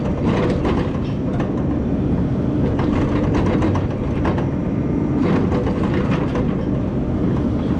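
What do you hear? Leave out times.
Excavator's diesel engine running steadily under load, with frequent sharp clanks and knocks of steel and rock as it digs and loads.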